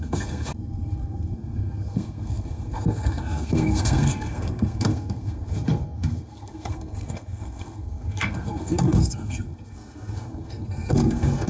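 Scattered knocks and scrapes of hands and metal inside a gas furnace's burner compartment, the loudest about 4, 9 and 11 seconds in, over a low steady rumble.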